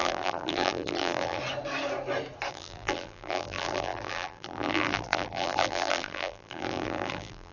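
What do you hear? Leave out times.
Metal spoon stirring a cream sauce in a non-stick frying pan, scraping against the pan bottom in rapid strokes.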